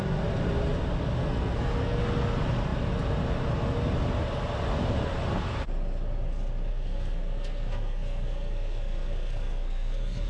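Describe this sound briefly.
Caterpillar C13 diesel engine of a Kenworth T800 dump truck heard from inside the cab while driving, a steady heavy rumble whose pitch rises and falls as the gears are changed.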